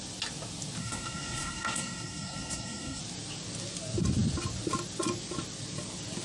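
Onion kachori filling cooking gently in a nonstick kadai over the gas: a faint steady hiss with scattered small ticks and pops. A brief clatter comes a little after four seconds in.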